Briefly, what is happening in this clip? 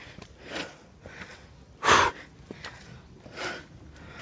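Hard breathing of a person climbing steep stone steps uphill.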